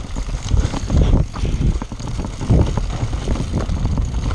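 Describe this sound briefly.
Scott Spark full-suspension mountain bike descending a rocky dirt singletrack at speed: heavy wind rumble on the microphone over tyres running on dirt and stones.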